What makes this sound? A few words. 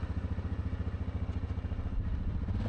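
ATV engine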